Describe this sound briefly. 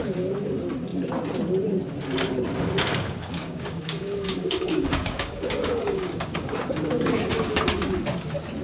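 Domestic pigeons cooing, low wavering coos repeated again and again without a break, from a male puffed up in display.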